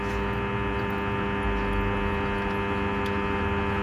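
Steady electrical hum made of several even tones, with a low rumble underneath.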